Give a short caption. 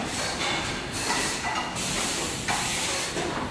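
Motor assembly line noise.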